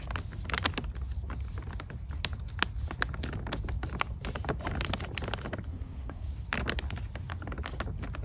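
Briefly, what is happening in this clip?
Crinkling and crackling of a foil-laminated tactical food pouch being torn open and handled, in irregular bunches of sharp crinkles over a low steady rumble.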